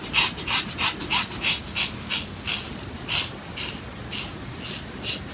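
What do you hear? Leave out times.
Scissors snipping through a lock of hair.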